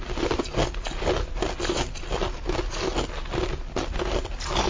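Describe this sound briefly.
Crunching of finely crushed ice being chewed, close to the microphone: a dense, unbroken run of loud, sharp crunches with no pause.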